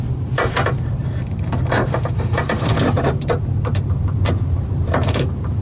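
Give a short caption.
Plastic wiring-harness connectors and wires being handled and pushed into the Webasto heater's sockets: a scattered series of small clicks and rattles over a steady low hum.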